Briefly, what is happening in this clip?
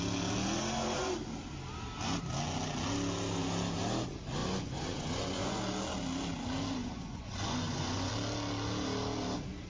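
Monster truck engines revving hard, the pitch climbing and dropping again and again as the trucks accelerate and back off.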